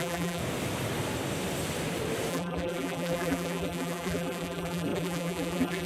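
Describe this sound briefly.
Steady rushing hiss of a paint spray booth: a compressed-air spray gun and the water curtain falling behind the work.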